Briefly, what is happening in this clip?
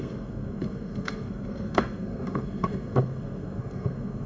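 Light hard-plastic clicks and knocks from a McDonald's One Piece Monkey D. Luffy Happy Meal figure as its arms and legs are moved by hand. The clicks are irregular.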